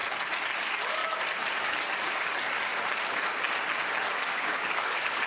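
Audience applauding: dense, steady clapping that starts suddenly and stays loud.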